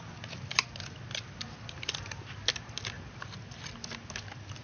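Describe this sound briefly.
Metal spoon clicking and scraping against a metal wok while marinade is spread over a raw duck: irregular sharp clicks.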